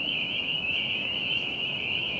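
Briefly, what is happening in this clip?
Dense chorus of spring peepers, small tree frogs, calling continuously: many overlapping high-pitched short rising peeps that blend into one steady, unbroken sound.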